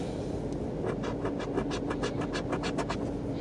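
A coin scratching the coating off a scratch-off lottery ticket in a quick run of short, even strokes, starting about half a second in, with a sharp click just before the end.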